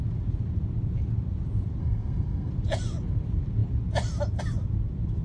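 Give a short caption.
Steady low rumble of a jet airliner's cabin noise heard from a window seat, with short coughs.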